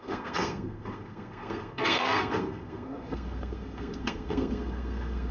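Metal ash buckets scraping and clattering as a stoker handles them for hoisting in a coal-fired steamship stokehold, the loudest scrape about two seconds in. A steady low hum sets in just past the middle.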